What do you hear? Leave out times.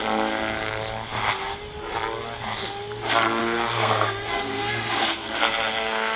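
OXY 4 electric RC helicopter in flight, its Scorpion brushless motor and rotors giving a steady whine.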